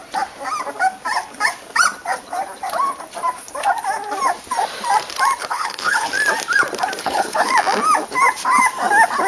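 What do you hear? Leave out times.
A litter of young Boerboel puppies whimpering and squealing, many short high cries overlapping one another without a break.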